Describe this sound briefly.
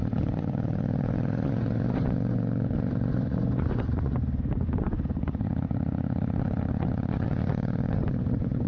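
Motorcycle engine running steadily while cruising down the road.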